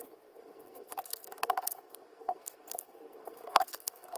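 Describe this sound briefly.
Paper being handled, folded and creased by hand on a cutting mat: faint rustling and scraping with frequent light taps and clicks.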